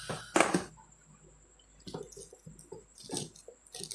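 Packaging being handled by hand: a few short rustles and crinkles of plastic wrap and cardboard as a plastic-wrapped remote control is lifted out of its box. The loudest rustle comes about half a second in, with smaller ones near the middle and end.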